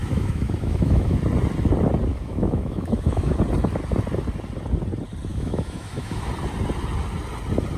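Wind buffeting the microphone over small waves washing in at the shoreline, an uneven rumble with short surges.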